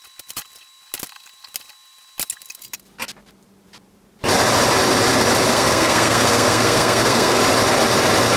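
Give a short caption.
Drill press and dust-collection vacuum running while bowling balls are drilled.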